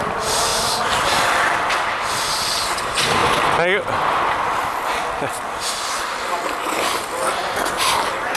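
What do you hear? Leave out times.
Ice hockey play heard up close on the ice: skate blades scraping and carving the ice in a steady hiss.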